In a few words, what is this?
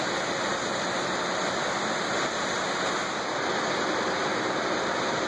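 machinery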